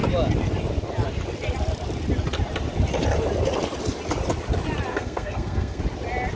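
Wind rumbling on the microphone under indistinct voices talking nearby, with a few sharp clicks.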